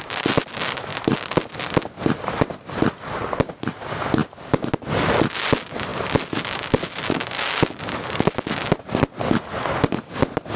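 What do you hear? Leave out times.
Aerial fireworks going off at close range: a rapid, irregular string of sharp bangs from shots launching and shells bursting, with crackling and fizzing between them.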